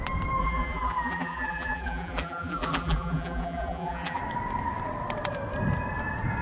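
Long wails gliding slowly up and down in pitch, several of them overlapping, with scattered sharp clicks.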